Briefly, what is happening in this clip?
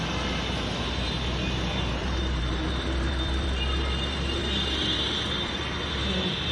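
Busy city road traffic: motor vehicles running past in a steady noise.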